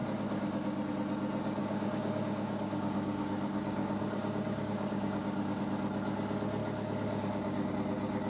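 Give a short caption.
Turbocharged Detroit Diesel 8V71T two-stroke V8 diesel idling steadily.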